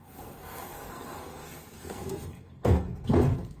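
Rustling of cardboard and the jacket's nylon shell as a puffer jacket is pulled out of its cardboard box, then two loud thumps about half a second apart near the end.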